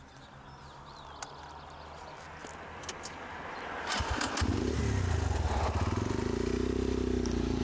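A low rumble growing steadily louder, then a few sharp clicks and a motorcycle engine starting about four and a half seconds in and running loudly with a pulsing beat.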